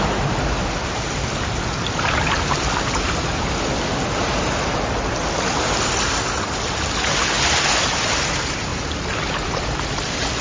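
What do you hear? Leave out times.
Ocean surf breaking and washing up a sandy beach.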